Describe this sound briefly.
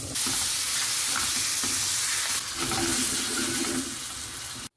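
Food-preparation sounds: a run of quick knocks and scrapes of utensils.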